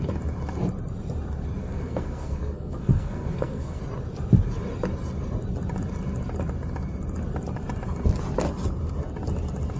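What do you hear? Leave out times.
Briggs & Stratton 3.5 hp cutaway engine turned slowly by its hand crank, with soft irregular clicks and knocks from its exposed gears, valves and springs. A steady low rumble runs underneath.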